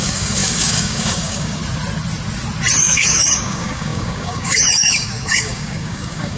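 Monkey giving high, wavering squeals: one lasting nearly a second about two and a half seconds in, then a shorter squeal and a brief one a couple of seconds later, over a steady low rumble.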